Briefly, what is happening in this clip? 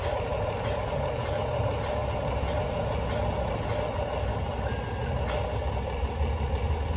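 A 1:20 RC flatbed truck's sound module plays a simulated truck engine running steadily.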